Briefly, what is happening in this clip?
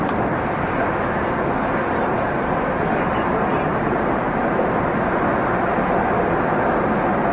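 Open-air ambience at a rugby match: a steady rumbling noise with faint, indistinct shouting from players on the field.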